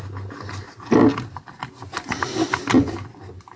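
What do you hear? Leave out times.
Small scraping and clicking handling noises of wires and a plastic relay cover being worked onto the freezer compressor's start relay.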